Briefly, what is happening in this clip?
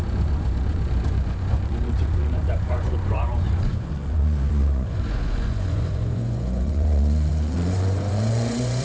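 1992 Honda Accord (CB7) engine fitted with individual throttle bodies, heard from inside the cabin while driving.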